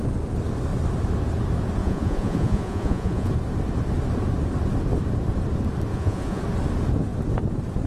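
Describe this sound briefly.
Scooter engine running at a steady cruise, heard from an onboard camera with loud wind rushing on the microphone.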